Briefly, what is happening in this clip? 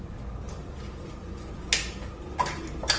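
Sharp clicks and taps from parts being worked by hand on a Suzuki TS185ER motorcycle's engine.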